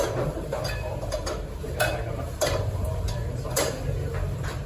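Utensils clicking and tapping against hard tableware or cookware, about eight irregular sharp taps, over a steady low hum.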